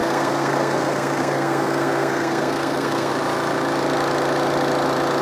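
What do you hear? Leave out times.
Troy-Bilt gas pressure washer's small four-stroke engine running steadily just after a cold start.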